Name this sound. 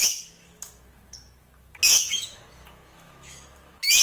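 lovebird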